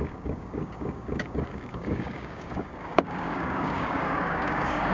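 Road and wind noise inside a moving car, with low uneven thumps. About three seconds in there is a sharp click, and then a hiss builds steadily louder.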